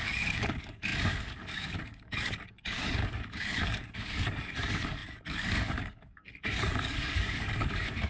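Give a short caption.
Radio-controlled toy car driven in stop-start bursts: its electric motor whines and its wheels scrape over the ground, cutting out briefly many times.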